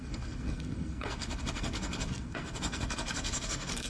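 A coin scraping the coating off a scratch-off lottery ticket in rapid back-and-forth strokes, starting about a second in. Two sharper clicks stand out among the strokes.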